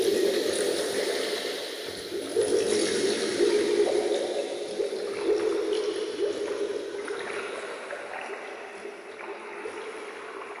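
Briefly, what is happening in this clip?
Flowing, gurgling water that fades out gradually.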